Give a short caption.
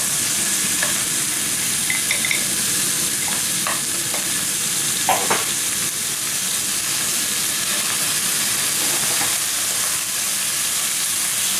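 Thin slices of pork sizzling in a hot nonstick frying pan, a steady hiss, as they are stirred around with long wooden cooking chopsticks.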